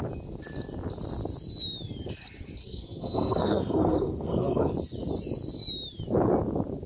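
Gundog training whistle blown three times, each a short pip followed by a long high note that drops a little in pitch at its end: a handler's signal to a dog on a blind retrieve. Wind rumbles on the microphone throughout.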